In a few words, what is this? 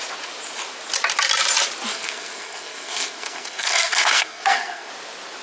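wood chopping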